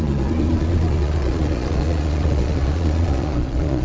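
GAZ-66 truck engine running steadily under way, a low drone heard from inside the cab.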